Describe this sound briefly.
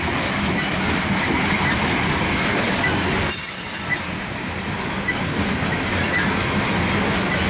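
Loaded coal gondolas of a unit freight train rolling past, with steady wheel-on-rail noise and some wheel squeal.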